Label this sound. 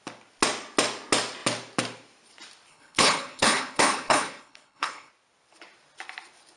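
mallet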